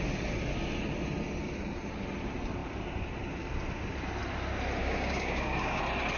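Steady road noise of a vehicle driving along a highway, tyres and engine rumbling, growing a little louder toward the end.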